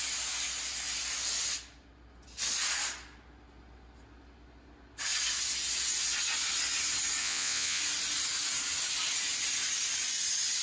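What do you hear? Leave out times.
Compressed air hissing steadily from a powder-coating spray gun as powder is sprayed onto bus radiator shutters.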